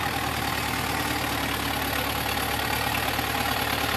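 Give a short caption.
Two four-cylinder diesel tractor engines running together as a tandem-coupled tractor drives, a steady engine sound that grows gradually louder.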